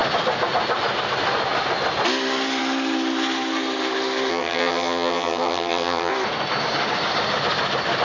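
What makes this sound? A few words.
steam whistle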